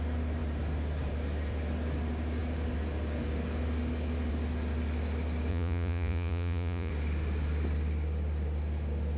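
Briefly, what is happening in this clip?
A farm machine's engine running steadily with a low rumble while bedding is spread in the freestalls.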